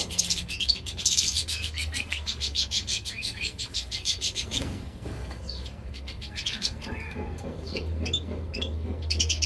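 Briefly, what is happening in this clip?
Small caged finches, European goldfinches with a canary among them, chirping and twittering, with several dense runs of rapid twitter between scattered single chirps.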